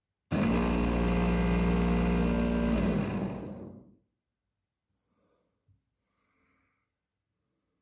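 SilverCrest hand blender on its chopper bowl attachment, spinning the blade in an empty bowl. The motor starts suddenly, runs steadily for about two and a half seconds, then is switched off and winds down with a falling pitch over about a second.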